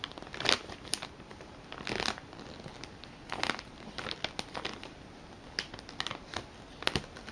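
Crinkly plastic packaging rustling and crackling in irregular bursts as a cat noses into it and a baby paws at it.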